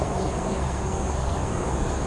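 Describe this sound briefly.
Steady riding noise from a road bike on wet tarmac: wind rumbling on the camera microphone over the hiss of tyres on the wet road.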